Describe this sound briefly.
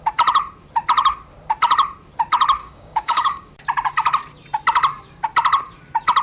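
Barbet calling to its flock: a long, steady run of loud repeated call notes at an even rhythm.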